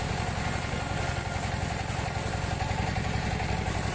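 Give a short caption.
Band sawmill running steadily, its blade cutting lengthwise through a large teak log.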